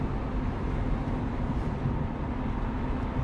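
Engine and road noise inside a moving Honda Civic EK hatchback's cabin: a steady low rumble with a constant hum, holding an even speed, with a short click near the end.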